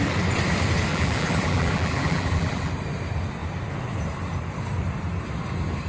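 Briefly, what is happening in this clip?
Passenger train running past close by: a steady rumble of coach wheels on the rails.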